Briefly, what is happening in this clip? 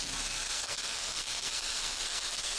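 Thin-cut beef short ribs (LA galbi) sizzling steadily on a hot electric grill pan. A few light taps of tongs on the meat and pan come through.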